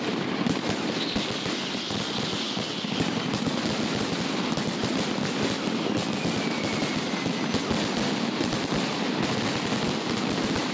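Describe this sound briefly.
Fireworks display: a dense, unbroken barrage of bangs and crackling from many shells bursting close by at once.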